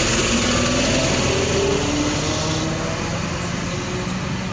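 V-set double-deck electric intercity train pulling away from the platform, its motors whining upward in pitch as it gathers speed. The noise fades as the train moves off.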